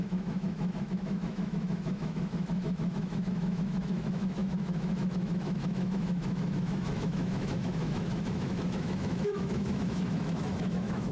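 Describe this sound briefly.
Two class 01 express steam locomotives double-heading a train up a steep incline, their exhaust beats a fast, continuous chuffing that grows louder as they come close and pass.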